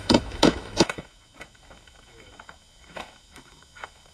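Claw hammer nailing vinyl siding panels along their top nailing hem. Three sharp strikes come in the first second, then two faint taps later on.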